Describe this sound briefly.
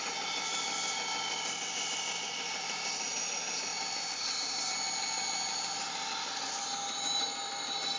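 Laguna 14BX bandsaw running steadily, its 3/8-inch blade cutting a curve through 3/4-inch maple.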